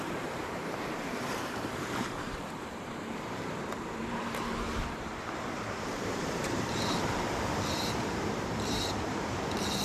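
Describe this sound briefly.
Ocean surf washing and breaking against coastal rocks, with wind on the microphone.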